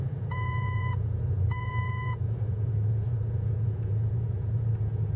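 2003 Jeep Wrangler's engine idling just after starting, a steady low rumble. Over it a dashboard warning chime beeps at a single pitch about once a second, then stops under two and a half seconds in.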